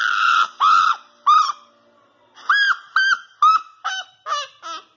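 A series of loud goose-like honking calls, about a dozen in all. Three long honks come in the first two seconds, then after a short pause a quicker run of shorter honks that grow fainter and lower in pitch.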